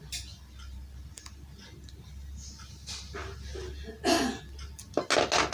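Hand-handling noise of a small plastic on/off switch and its wires being worked into a hole in a plastic handle pipe: faint scattered clicks, then a short scraping rustle about three and a half seconds in and a louder cluster of scraping rustles about a second later.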